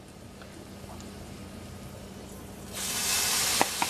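Hot cast iron skillet sizzling, faint at first. About two and a half seconds in, loud sizzling starts suddenly as seasoned shrimp are spooned into the hot pan, with a few light clinks of the metal spoon.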